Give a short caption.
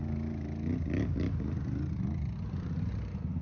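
Off-road vehicle engine running under way, its pitch repeatedly climbing and dropping as it revs up and eases off.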